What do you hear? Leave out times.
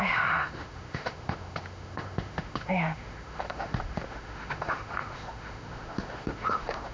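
A knife and a thin rod digging and scraping through a bed of wood ash and charcoal to uncover food buried in the embers, with scattered sharp clicks and crunches.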